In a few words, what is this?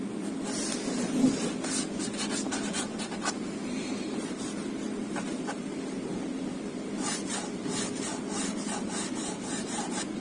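pen on paper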